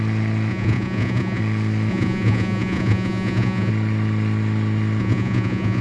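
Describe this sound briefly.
Portable fire pump engine running at high revs under load, driving water through the hoses to the jets.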